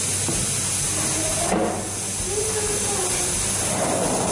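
Plastic spatula stirring and scraping a batter of rice flour, tapioca flour and coconut milk in a non-stick frying pan, with one sharp knock against the pan nearly two seconds in, over a steady hiss.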